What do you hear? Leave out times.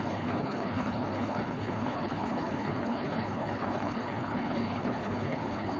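Steady background hum and hiss of room tone, with a low drone and no distinct events.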